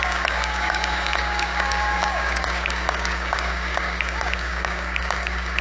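Audience applauding after a dance performance, with individual sharp claps standing out over a steady patter, slowly dying down. A drawn-out whoop or two rises above it.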